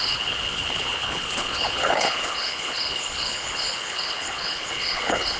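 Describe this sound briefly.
Outdoor summer ambience.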